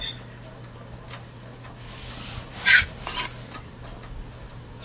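Mostly quiet room with faint handling noises from a tablet being used on the floor: a brief rustle just before three seconds in and another near the end.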